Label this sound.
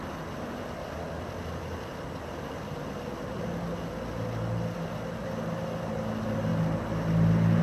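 engine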